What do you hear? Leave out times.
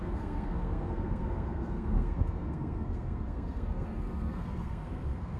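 Car road and engine noise.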